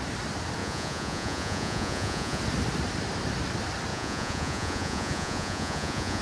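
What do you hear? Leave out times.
Flood-swollen Koshi River water pouring through the open gates of the Koshi Barrage.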